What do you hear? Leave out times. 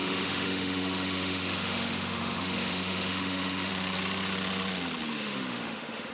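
Mustang plate compactor's small gasoline engine running, its vibrating plate working crushed rock.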